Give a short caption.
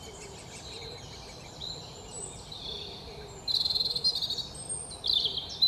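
Great spotted woodpecker nestlings calling from inside the nest hole, begging for food.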